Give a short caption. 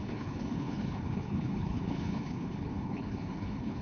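Komatsu hydraulic excavator's diesel engine running steadily, with scattered sharp knocks and clanks as the bucket works in broken road rubble.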